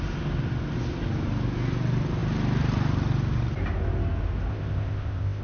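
Street traffic with a motor vehicle's engine running close by, a low hum that swells to its loudest about two and a half seconds in and then eases.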